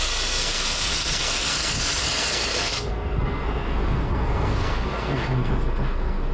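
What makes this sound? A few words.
air suspension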